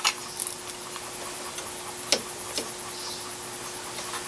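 A few light clicks and taps, two near the start and two more a little past halfway, as a metal bracket is handled and shifted in a drill-press cross-slide vise, over a faint steady hum.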